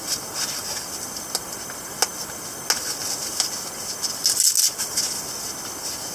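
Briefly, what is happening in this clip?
Handling of a fixed-blade knife in a black nylon sheath: light rustles and clicks.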